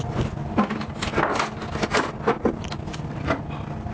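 Metal paint cans knocking and clanking as they are handled and shifted, a dozen or so short knocks, some ringing briefly. Under them runs a steady low hum of ship's machinery.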